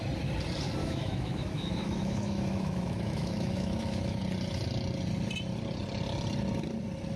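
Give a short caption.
Steady low rumble of an engine running nearby, with a few short clicks.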